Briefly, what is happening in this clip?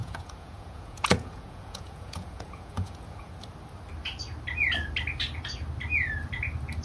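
Java sparrows calling.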